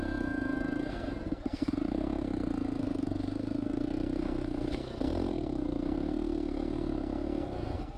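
Off-road motorcycle engine running hard under load on a trail, its revs dipping and picking back up twice.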